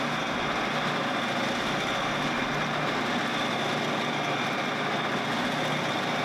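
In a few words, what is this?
Shopsmith motor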